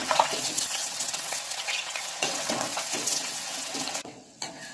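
Batter-coated cauliflower florets deep-frying in hot oil in a steel kadai: a dense, crackling sizzle of bubbling oil, stirred with a perforated steel ladle. The sizzle drops away abruptly a little past three and a half seconds in.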